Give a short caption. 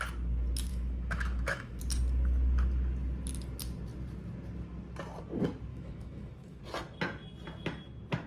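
A small round metal tin of tiny charms being handled: a run of light metallic clinks and clicks as the contents shift.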